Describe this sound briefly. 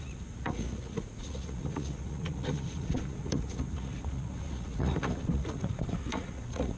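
Wind on the microphone and water moving against a plastic kayak hull, with many short knocks and clatters as gear on the kayak is handled.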